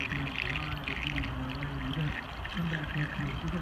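Beer poured from a can through a plastic funnel into the oil filler of a Honda small engine: a steady pour with fine crackling throughout.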